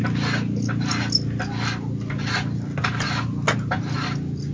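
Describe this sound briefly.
Irregular light clicks, taps and scrapes of bamboo slats as small bamboo cricket boxes are lifted, set down and handled, over a low steady hum.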